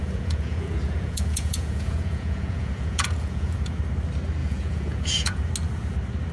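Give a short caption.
Steady low hum.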